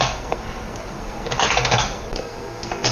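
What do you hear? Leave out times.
Computer keyboard typing, faint, in about six short bursts of keystrokes with pauses between them.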